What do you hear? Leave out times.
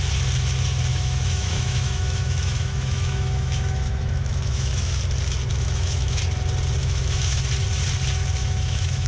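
ASV RT-120F compact track loader running under load with its Prinoth M450s forestry mulcher head spinning, a steady drone and hum as the drum grinds through dense shrubs. The shredding noise swells and drops as branches are fed in and the head is lifted.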